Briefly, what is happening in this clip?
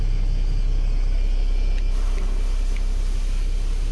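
Mack 12.0-litre AMI diesel engine of a Mack Granite dump truck running steadily, heard from inside the cab.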